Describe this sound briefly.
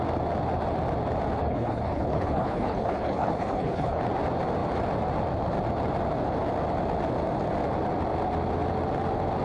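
A KTM 950 SMR's 942 cc V-twin engine running at road speed under a steady rush of wind on the bike-mounted microphone, with a few brief rising revs.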